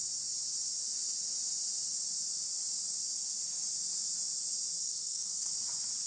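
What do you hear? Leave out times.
Steady, high-pitched drone of insects calling.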